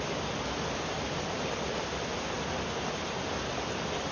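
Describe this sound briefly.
Mountain stream cascading over rocks, a steady rush of water.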